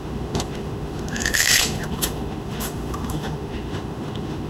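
One crisp bite into a thin, papery sheet of crispy seaweed snack about one and a half seconds in, followed by a few faint crunches of chewing.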